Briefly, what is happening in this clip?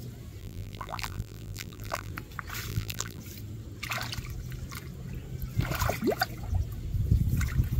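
Hands working in shallow, muddy paddy water: irregular sloshing, small splashes and trickling as the water is stirred and lifted.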